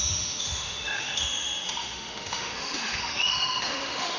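Badminton doubles rally in a large hall: sharp racket hits on the shuttlecock every second or so, sneakers squeaking on the wooden court floor, and thudding footsteps.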